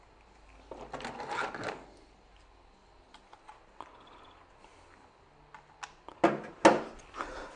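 Someone rummaging through small parts: a rustle of handling about half a second in, then a few sharp clacks and light clatter of small hard items near the end.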